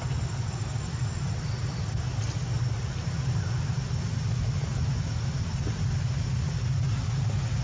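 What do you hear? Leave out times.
Steady, high, thin insect drone over a steady low rumble.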